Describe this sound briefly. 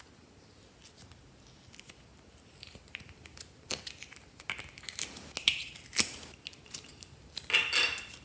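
Soft clay being squeezed and peeled out of a flexible plastic mould by hand.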